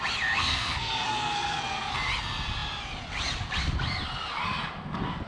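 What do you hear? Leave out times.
Twin-motor Arrma Felony RC car driving and drifting on asphalt. Its electric motors whine in repeated glides that rise and fall in pitch with the throttle, over tyre scrub on the road surface.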